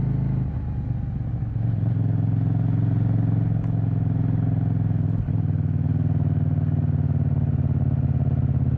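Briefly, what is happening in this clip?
KTM 790 Duke's parallel-twin engine running through a Leo Vince aftermarket exhaust while the bike is ridden: a steady engine note whose pitch slowly rises and falls.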